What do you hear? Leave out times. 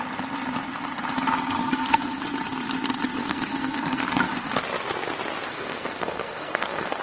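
Steady rain falling on wet ground, a continuous hiss.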